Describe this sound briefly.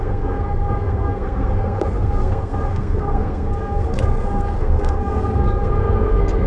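Uijeongbu LRT light-rail car running, heard from inside the car: a steady low rumble under a layered electric motor whine.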